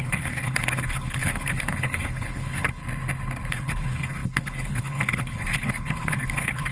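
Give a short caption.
Steady low rumble and hiss of wind buffeting a GoPro's housing and water rushing past the hull of an A-Class foiling catamaran sailing fast.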